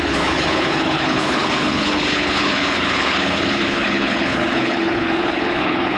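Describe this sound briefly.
Avro Lancaster's four Rolls-Royce Merlin V12 piston engines and propellers in flight, giving a steady, even drone.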